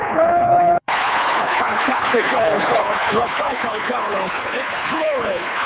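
Televised football match audio: a held, steady voice note that cuts off abruptly about half a second in. After the cut come continuous stadium crowd noise and a commentator's voice.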